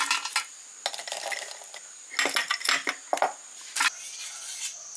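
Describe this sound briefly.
Dishes and spoons clinking and food pieces rustling in bowls: a string of short clatters and knocks, a few louder ones, over a steady high insect drone.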